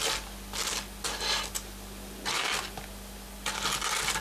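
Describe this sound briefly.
Metal tongs moving crisp, breadcrumb-coated fried zucchini slices on a glazed plate: a string of short crunching, scraping rustles of the crust against the tongs and the plate.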